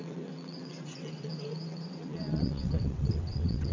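A steady run of short, high, repeated chirps, typical of insects, over a low steady hum. About two seconds in, a loud low rumble comes in and covers the hum.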